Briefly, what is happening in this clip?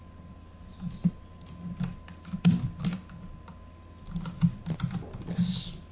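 Computer keyboard keys and mouse buttons clicking at an irregular pace.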